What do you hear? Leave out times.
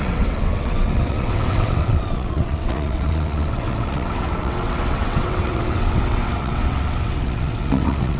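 Heavy diesel engines of tandem dump trucks running and pulling away.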